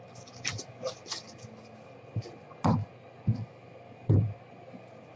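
Trading cards being flipped through by hand, with light clicks of card against card, then sharper knocks about three and four seconds in as cards are set down on the tabletop.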